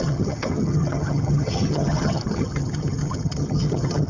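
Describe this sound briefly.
Wind buffeting the microphone and choppy sea water against a kayak's hull, a steady low rumble broken by irregular sharp knocks and slaps.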